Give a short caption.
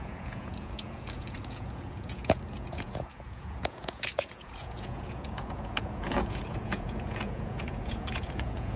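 A 2019 Honda Ridgeline's 3.5-litre V6 idling as a steady low hum.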